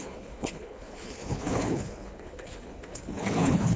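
Light clicks and knocks from an open dishwasher's wire racks and the dishes in them being handled, a sharp click or two near the start and a duller rattle near the end.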